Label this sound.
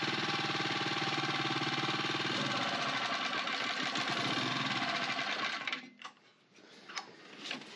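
small engine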